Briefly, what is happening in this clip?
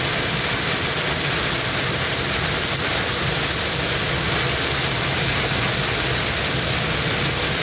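Heavy rain falling on a car's windshield and body, heard from inside the car, over a steady hiss of road and engine noise.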